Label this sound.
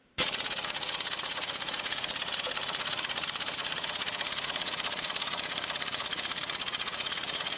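impact wrench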